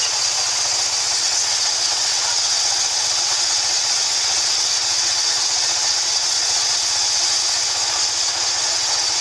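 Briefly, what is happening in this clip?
Sawmill vertical band saw running steadily with a loud, even high-pitched hiss as timber is fed through the blade.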